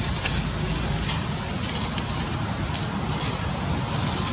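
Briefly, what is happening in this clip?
Low, steady rumble of wind buffeting the microphone, with a few short clicks or rustles.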